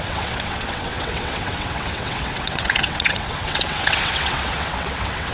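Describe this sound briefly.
Tempura deep-frying in a pot of hot oil. There are a few short spells of sizzling.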